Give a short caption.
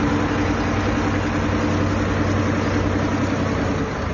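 Massey Ferguson 5610 tractor's four-cylinder diesel engine running as the tractor drives off, its engine note shifting up and down a few times.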